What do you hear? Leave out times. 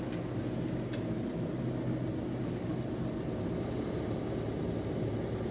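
Steady low hum of engines idling, unchanging throughout.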